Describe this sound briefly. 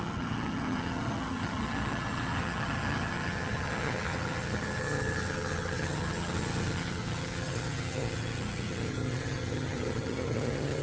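Diesel engines of Mitsubishi Canter light trucks labouring up a steep dirt grade.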